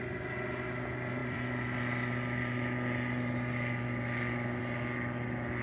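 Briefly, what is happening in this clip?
Engine and propeller of a Moyes/Pitman Dragonfly ultralight tug plane running steadily overhead at towing power, pulling a hang glider aloft.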